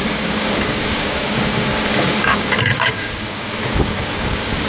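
Steady workshop hum. A few sharp metal clinks come about two and a half to three seconds in, and a dull thump about four seconds in, as the Toyota Prius transaxle's aluminium housing cover is handled and set against its case.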